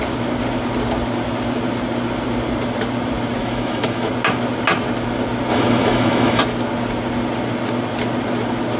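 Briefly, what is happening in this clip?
A few sharp clicks and clinks from hand work on a Craftsman push mower's engine.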